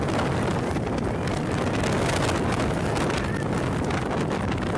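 Storm wind buffeting the phone's microphone: a loud, continuous rushing noise with uneven gusts.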